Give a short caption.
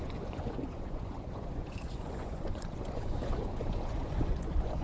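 Wind rumbling on the microphone by open water.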